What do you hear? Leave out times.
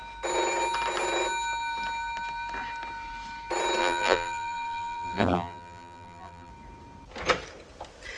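Telephone bell ringing in the British double-ring pattern.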